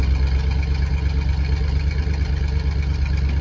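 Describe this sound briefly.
1975 Chevrolet C65 truck's engine idling while the raised dump bed is let down on its hoist.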